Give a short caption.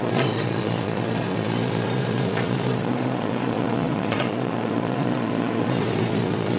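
Mini excavator's diesel engine idling.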